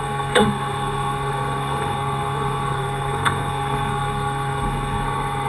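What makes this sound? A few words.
hum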